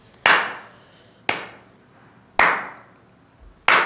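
Slow hand claps, four single claps about a second apart, each with a short echo.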